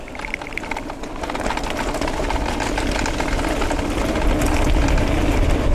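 Fat tyres of an Engwe C20 Pro folding e-bike rolling over a gravel track, getting louder as the bike gathers speed, with wind rumbling on the camera microphone. A faint steady whine, the hub motor running under pedal assist, comes in about halfway.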